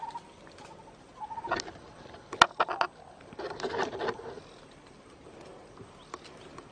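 A bird's short trilled calls, then several sharp cracks and a burst of rustling as branches and leaves are shaken in a tree.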